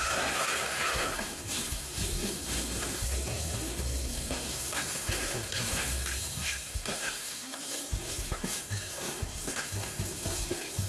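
Shrimp sautéing in a small aluminium frying pan on a gas burner: a steady sizzle, with a metal spoon scraping and clinking against the pan as they are stirred.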